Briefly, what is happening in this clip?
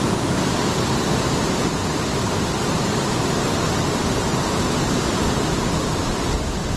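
Steady rushing of river water close to the microphone.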